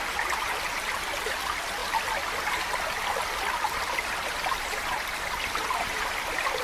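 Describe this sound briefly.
Steady sound of a running, babbling stream, unbroken throughout, serving as the masking background of a subliminal affirmation track.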